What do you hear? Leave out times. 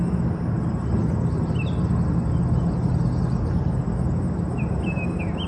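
Outdoor ambience.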